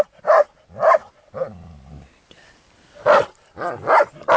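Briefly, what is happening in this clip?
Groenendael (Belgian Shepherd) dogs barking in quick volleys of four to seven barks, with low growls in the pauses between volleys, in a resource-guarding play game over an object.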